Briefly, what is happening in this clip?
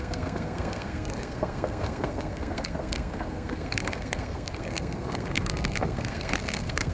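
Storm wind blowing hard across the microphone of a moored sailboat. Wind-driven rain and spray strike the boat in many sharp ticks throughout.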